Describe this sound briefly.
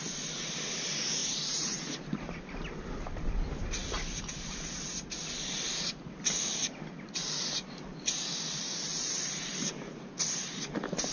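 Aerosol spray-paint cans hissing as a graffiti piece is painted.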